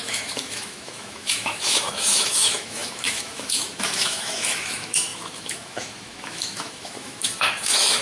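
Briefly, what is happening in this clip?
A person chewing and biting food close to the microphone.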